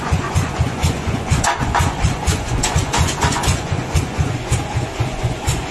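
Sawmill engine running with a steady low thumping of about five beats a second, with a scatter of sharp knocks and clatter, thickest in the middle.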